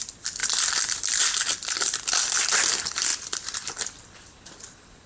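Trading-card pack wrapper being torn open and crinkled by hand: a dense crackling rustle of plastic foil that stops about three and a half seconds in.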